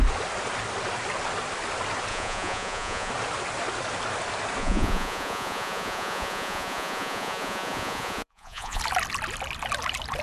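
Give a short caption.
Rushing white water of a river cascading over granite rocks: a steady, even rush of noise.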